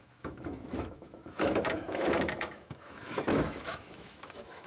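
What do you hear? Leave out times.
Evaporator coil being slid back into an air handler's sheet-metal cabinet: scraping and rubbing with scattered knocks.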